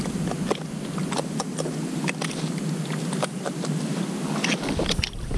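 Steady wind rumble on the microphone, with many small irregular clicks and knocks from fishing gear being handled aboard a kayak, and a heavier knock near the end.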